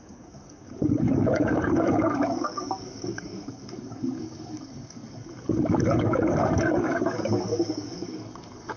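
A scuba diver's exhaled breath bubbling out of the regulator underwater: two gurgling bursts of bubbles about four and a half seconds apart, each starting suddenly and fading over a second or two.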